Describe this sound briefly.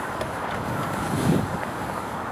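Steady wind noise buffeting the microphone, with leaves rustling.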